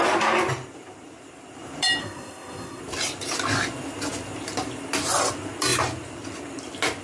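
Ladle stirring mutton pieces through wet masala in a coated kadai, scraping and knocking against the pan several times, with a sharp ringing clink about two seconds in.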